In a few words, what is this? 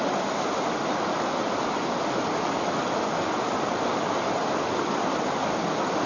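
stream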